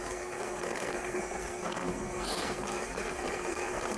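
Electric hand mixer switched on and running steadily, its beaters churning powdered sugar, softened butter and shortening for a buttercream filling.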